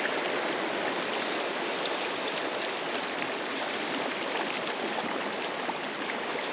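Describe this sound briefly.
Fast river current rushing steadily over a rocky riffle, a constant close-by water rush.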